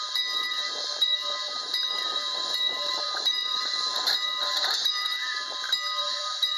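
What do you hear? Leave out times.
Locomotive bell ringing steadily in an even, repeating rhythm while the locomotive backs up to couple.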